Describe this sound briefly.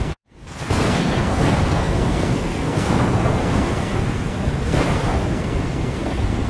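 Thunderstorm sound: a steady rushing hiss with low rumbles of thunder swelling and fading several times.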